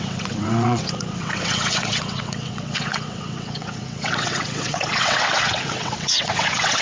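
Hands splashing and sloshing in shallow muddy water while groping for catfish, in uneven bursts with a quieter stretch in the middle, and a sharp knock about six and a half seconds in.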